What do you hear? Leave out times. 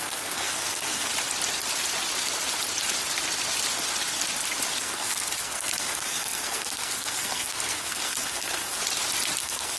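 Steady rain falling: an even hiss.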